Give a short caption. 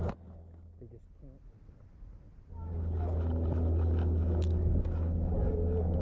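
Steady low hum, like a motor running, with a constant pitch.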